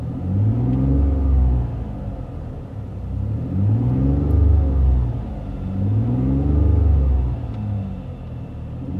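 V6 engine of a 2020 Chevy Colorado breathing through a Magnaflow 3-inch cat-back exhaust, heard from inside the cab. It is revved again and again in short blips, the pitch rising and falling every two to three seconds. The interior tone is mild.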